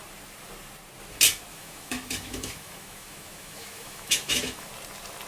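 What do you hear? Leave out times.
Sliced onions sizzling in hot oil in an aluminium wok, stirred with a metal spatula that scrapes and knocks against the pan.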